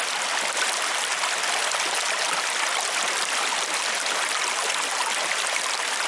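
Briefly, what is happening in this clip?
Steady, even sound of flowing, trickling water.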